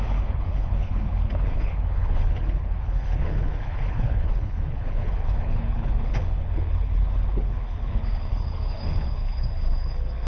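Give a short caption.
Steady low rumble of a double-decker bus's engine and running gear, heard from inside the moving bus.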